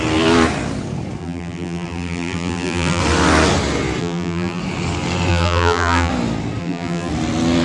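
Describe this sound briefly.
Motocross dirt bikes racing round a dirt track, their engines revving up and down as the riders work through the gears, rising and falling as each bike passes.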